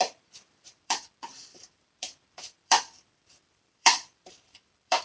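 A kitchen utensil scraping pancake batter out of a bowl into a frying pan: a series of short, irregular taps and clicks against the bowl, with a brief scrape about one and a half seconds in.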